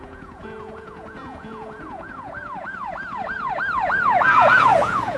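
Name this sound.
siren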